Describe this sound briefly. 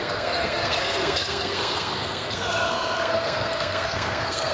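Basketball game in a large echoing gym: a ball bouncing on the hardwood court among indistinct voices of players and spectators.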